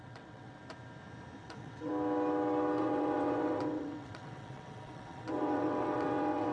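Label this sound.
steam whistle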